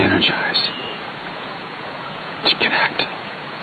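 A faint voice: a phrase trailing off at the start, then a few short whispered bursts about three seconds in, over a low steady hiss.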